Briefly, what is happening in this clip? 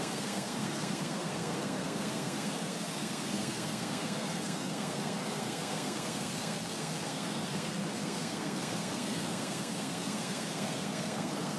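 Steady, even din of a running bottling line for PET juice bottles, with conveyor and machinery noise blended into one hiss-like wash with no distinct clicks or rhythm.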